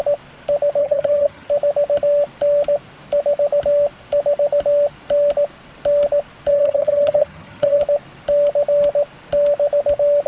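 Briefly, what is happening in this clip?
Morse code sent by hand on an iambic paddle, heard as the Recent RS-978 transceiver's sidetone: a single clear tone keyed in dots and dashes. It spells out "BK GA UR 44N 44N NC NC BK", a 449 signal report from North Carolina.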